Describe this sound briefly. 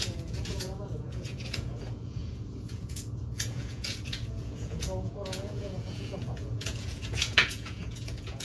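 Butcher's knife working through a hanging leg of veal: scattered clicks, scrapes and knocks as the meat is cut and pulled from the bone.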